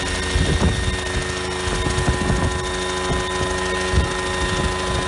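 Homemade coaxial helicopter hovering just off the ground: its engine and rotors run steadily with a high whine, under irregular low buffeting.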